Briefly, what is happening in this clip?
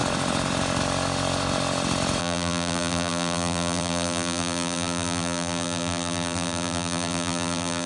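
STIHL 070 chainsaw, a large two-stroke, running steadily at idle.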